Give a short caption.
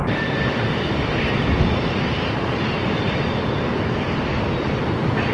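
Freight train rolling by: a steady rumble and rush of wheels and cars on the rails.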